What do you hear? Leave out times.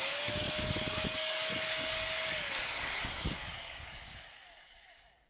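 A Bosch GSC 75-16 electric metal shear is switched on and run free without cutting.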